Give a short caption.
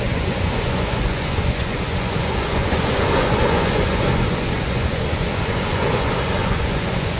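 Steady rush of water pouring through a dam spillway: an even, unbroken roar of falling and churning water.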